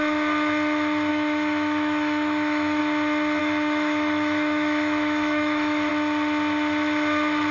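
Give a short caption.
Brushless electric motor and propeller of a HobbyKing Bixler RC plane whining steadily in flight, over a rush of air.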